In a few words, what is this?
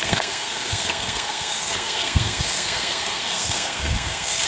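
outdoor ambience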